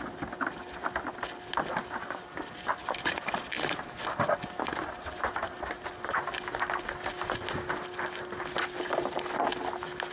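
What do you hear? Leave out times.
Hand wiping of a car body with a towel: scattered small taps, rubs and clicks of hand and towel on paint and trim, with a couple of louder knocks, over a faint steady hum.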